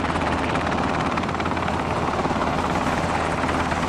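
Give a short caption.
UH-60 Black Hawk helicopter coming in to land, its main rotor and twin turbine engines growing steadily louder as it descends to a low hover over the field.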